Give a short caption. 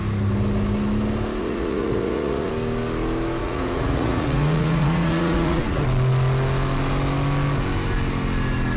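Porsche 935 'Moby Dick' turbocharged flat-six racing engine heard from the cockpit at speed. Its note climbs and drops over and over as the car accelerates, shifts gear and brakes, over a steady hiss.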